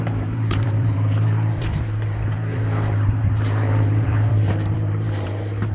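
A steady low mechanical hum, like a distant motor, with footsteps on a gravel trail over it.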